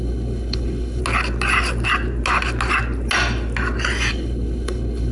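Metal spoon stirring thick instant oatmeal in a ceramic bowl: soft scraping through the oats with sharp clinks of the spoon against the bowl, in a run of strokes through the middle few seconds and one last click near the end.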